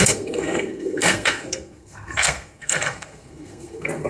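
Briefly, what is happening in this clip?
Rod hockey game in play: irregular rapid plastic clicks and clacks as the rods are pushed, pulled and spun and the puck knocks against the players and boards.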